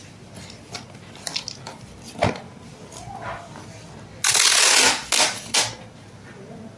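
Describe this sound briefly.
Shiny plastic foil tape being handled and pressed onto a paper-covered cardboard box: scattered crinkling, rustling and small taps.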